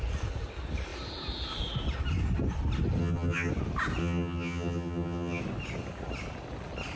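Crows cawing over a steady low rumble.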